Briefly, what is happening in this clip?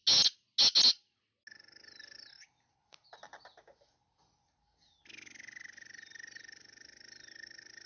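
Black francolin calling.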